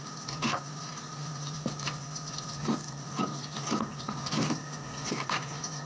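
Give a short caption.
Kitchen knife dicing a peeled raw potato on a wooden cutting board: uneven sharp knocks of the blade striking the board, over a steady background hum.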